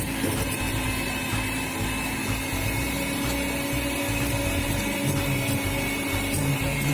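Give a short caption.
Electric mixer running steadily, beating cooked choux pastry dough to cool it before the eggs are added.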